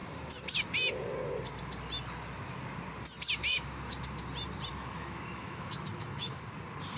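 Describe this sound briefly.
Blue tit nestlings begging inside a nest box: a dense, rapid, high-pitched chirping.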